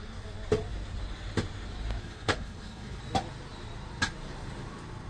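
Small knife slicing a banana into an opened tender coconut, the blade clicking against the coconut five times, a little under a second apart, over a steady low rumble of street traffic.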